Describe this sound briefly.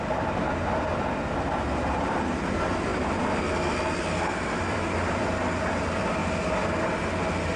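CNC panel router with a multi-spindle boring head running.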